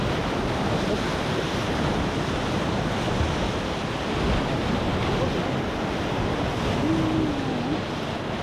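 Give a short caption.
Whitewater rapid rushing steadily, a dense, even roar of churning river water, with wind buffeting the microphone.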